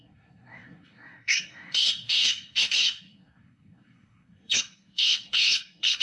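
Black francolin giving its harsh, grating call: two loud phrases of four or five rasping notes each, one starting about one and a half seconds in and the other about four and a half seconds in.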